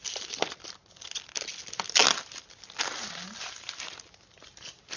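Clear plastic shrink wrap being torn and pulled off a cardboard box, crinkling and crackling, with one louder rip a little over two seconds in.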